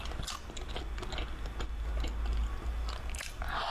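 Close-miked chewing of a soft meat-filled roll: irregular wet mouth clicks and smacks, then a louder bite into the roll near the end, over a steady low hum.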